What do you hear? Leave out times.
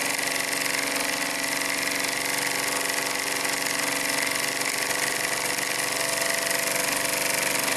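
Bowman PW201 model stationary steam engine running steadily on live steam, a constant mechanical run with an even steam hiss over it.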